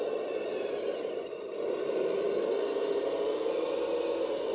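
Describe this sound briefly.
Radio-controlled CAT 953C track loader model running: a steady mechanical noise from its motors and drivetrain that grows louder and eases off several times as it drives and works its bucket, with a few brief short whines now and then.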